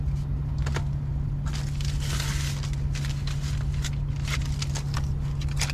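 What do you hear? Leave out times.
Heat pump air handler running with a steady low hum, while foil-jacketed flex duct crinkles and scrapes under hands pressing it down to seal a leak at the cabinet connection.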